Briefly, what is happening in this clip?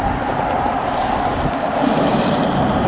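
Steady road-traffic noise from vehicles crossing the concrete highway bridge overhead, a continuous rumble and tyre hum.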